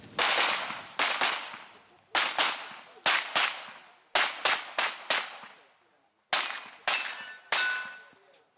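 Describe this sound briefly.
Handgun fired in rapid strings of shots, many in quick pairs.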